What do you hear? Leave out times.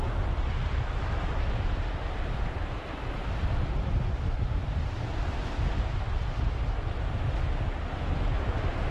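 Sea surf breaking and washing along a beach, with wind buffeting the microphone in a steady low rumble.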